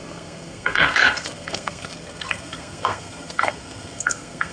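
Cashews being tipped into a hot kadai for frying, with a brief clatter about half a second in, then stirred with a spatula: scattered light clicks and scrapes of spatula and nuts against the pan.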